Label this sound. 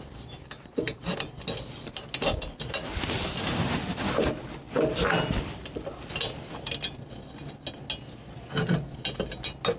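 cylinder head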